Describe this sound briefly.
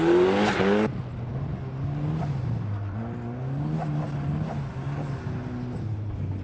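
Turbocharged 1.8-litre Mazda BP four-cylinder engine of an Exocet track car, heard from the open cockpit, revving up and down repeatedly as the car is driven hard.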